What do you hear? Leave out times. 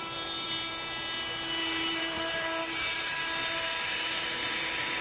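Festool Vecturo OSC 18 cordless oscillating multi-tool running at a steady high whine as its blade plunge-cuts into red oak, with its Bluetooth-linked dust extractor drawing air through the hose.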